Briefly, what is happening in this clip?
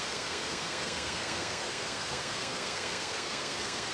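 Bandokoro Falls, a 40-metre straight-drop waterfall, pouring down: a loud, steady rush of falling water that never changes in level.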